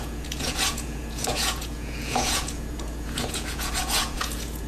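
Chef's knife slicing raw chicken breast into small strips on a plastic cutting board: faint, irregular taps of the blade reaching the board about once a second.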